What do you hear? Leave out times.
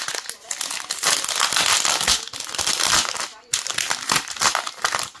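Thin plastic bags of diamond-painting drills crinkling and rustling as they are handled and folded by hand.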